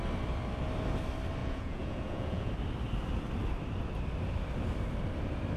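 Heavy wind rushing over the microphone, with the KTM Duke 200's single-cylinder engine running underneath as the motorcycle rides at highway speed.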